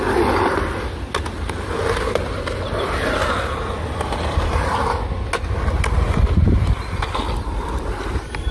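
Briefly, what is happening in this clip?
Skateboard wheels rolling and carving on a concrete skatepark bowl.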